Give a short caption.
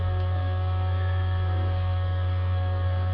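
Steady low electrical mains hum picked up by a webcam's microphone, with a few faint steady higher tones above it.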